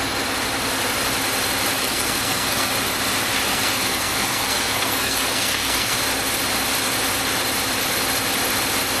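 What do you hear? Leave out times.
A 525-horsepower wood chipper running steadily under load as it chews through logs, its engine drone mixed with the constant rush of chips blown out of the discharge.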